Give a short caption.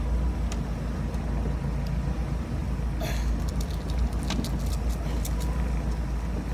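Boat engine running steadily with wind and water noise.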